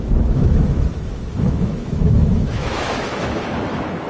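Thunder rumbling low and rolling, then a hiss of rain that swells about three seconds in.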